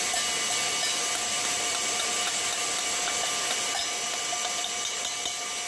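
Stand mixer running at speed, its wire whisk beating an egg mixture in a steel bowl as hot sugar syrup is poured in: a steady whir with a faint whine and scattered light clicks.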